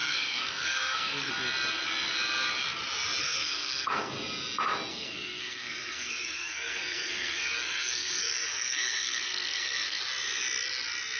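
Handheld angle grinder cutting into a steel panel frame, a steady high hiss of the disc on metal, with two brief louder noises about four and five seconds in.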